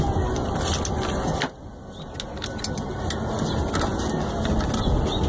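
Scattered light clicks of a hand tool against engine parts over a steady low background rumble. A sharp click about one and a half seconds in is followed by a brief dip in the rumble.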